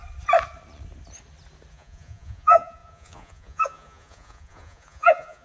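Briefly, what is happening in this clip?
Hunting scent hounds giving tongue on a hare's trail.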